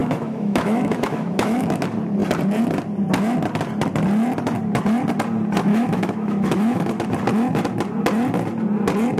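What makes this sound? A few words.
car engine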